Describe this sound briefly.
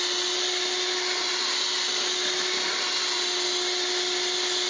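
Electric hand mixer running at a steady high whine, its beaters churning batter in a stainless steel bowl.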